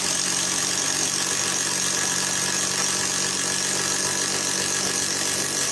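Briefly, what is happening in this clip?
Catpower 4226 cordless impact tool boring a hole in an old wooden beam with a 22 mm Bosch Self Cut spade bit.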